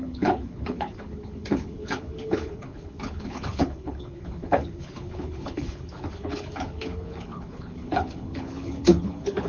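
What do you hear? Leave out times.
Boris Brown hen in a nest box making soft, drawn-out low crooning calls that rise and fall, with scattered faint clicks.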